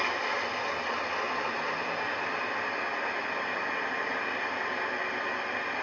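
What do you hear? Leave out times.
DCC sound decoder in a model Class 68 locomotive playing a recording of a real Class 68's Caterpillar V16 diesel engine running steadily, heard through the model's small onboard speaker.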